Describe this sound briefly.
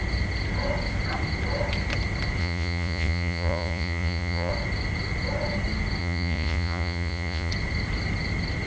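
Insects trilling.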